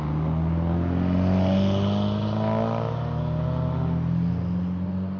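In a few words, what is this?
car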